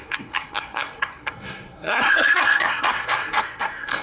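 A man laughing hard in a rapid run of short bursts, about five a second, rising to a louder, high-pitched stretch of laughter a little after the middle.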